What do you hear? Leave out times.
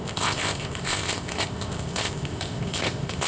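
Foil Pokémon card booster-pack wrapper being torn open and crinkled in the hands: irregular crackles and rustles.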